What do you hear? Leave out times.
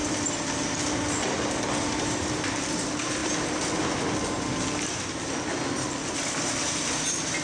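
Demolition excavators, one a Kobelco, running steadily while a hydraulic crusher attachment breaks up a reinforced-concrete building, with a continuous engine hum and frequent small knocks and clatter of falling concrete debris.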